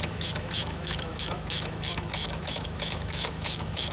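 Ratchet wrench on a long extension clicking quickly and evenly, about five clicks a second, as an A/C pipe fitting is tightened. A steady low hum runs underneath.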